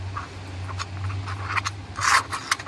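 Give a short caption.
Metal palette knife scraping and smearing thick acrylic paint across a stretched canvas, in repeated strokes.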